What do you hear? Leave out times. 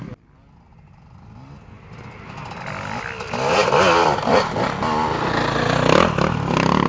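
Off-road dirt bike engines revving as riders come past, in four short clips cut together. Each clip starts quiet and grows louder as the bikes near, with the engine pitch rising and falling through the throttle changes.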